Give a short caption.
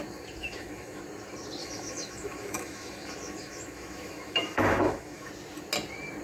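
A metal spoon knocking and clinking against a glass cup as pearl millet flour is mixed with water.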